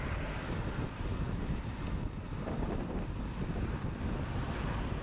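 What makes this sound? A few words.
wind noise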